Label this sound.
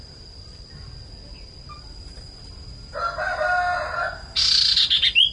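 iora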